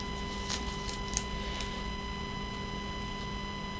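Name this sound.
electrical hum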